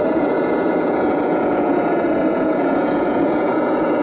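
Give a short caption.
Radio-controlled scale Land Rover Defender crawler running as it crawls through mud and water, a steady motor drone whose pitch slides down and back up with the throttle.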